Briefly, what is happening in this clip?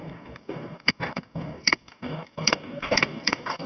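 Sharp, isolated clicks of a computer keyboard and mouse, about seven in all, irregularly spaced over a faint room hum.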